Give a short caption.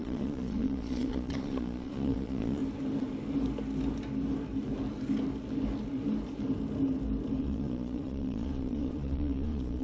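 Steady road rumble and wind noise from riding on the road, over a steady low hum.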